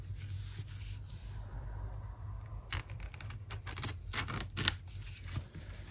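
Folding knife slitting the plastic shrink wrap along the edge of a vinyl LP sleeve, the film rustling softly, then a run of sharp crackles and snaps from about three seconds in.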